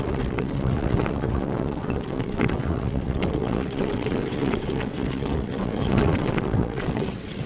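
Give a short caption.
Hyper Explorer mountain bike rolling along a dirt and pine-needle trail: steady tyre rumble with wind buffeting the microphone, and frequent clicks and rattles from the bike over bumps.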